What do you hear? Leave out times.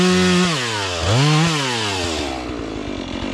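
Husqvarna two-stroke chainsaw limbing a felled red pine.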